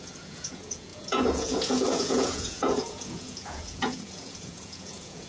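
Sliced onions frying in oil in an aluminium pot, sizzling steadily. About a second in they are stirred with a utensil scraping the pot, followed by two sharp knocks of the utensil against the metal.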